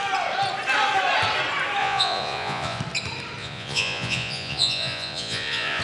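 Game sounds on an indoor hardwood basketball court: a basketball dribbling in repeated low thuds, with short high sneaker squeaks in the middle of the stretch, over the murmur of voices echoing in the gym.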